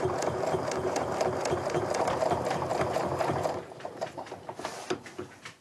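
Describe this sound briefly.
Baby Lock domestic sewing machine stitching steadily at a fast pace, its needle and ruler foot ticking rapidly, while free-motion quilting along an acrylic ruler.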